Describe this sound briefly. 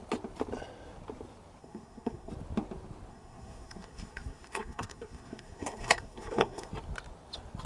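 Irregular small clicks, taps and rustling of hands handling wire and the metal fixture of an old mercury vapor yard light close up, with a few sharper ticks scattered through.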